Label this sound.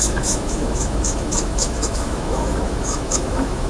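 safety razor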